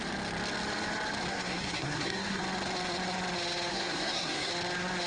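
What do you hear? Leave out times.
125 cc two-stroke kart engine running hard at speed on the track, its pitch climbing and dropping several times as the throttle opens and closes through the corners.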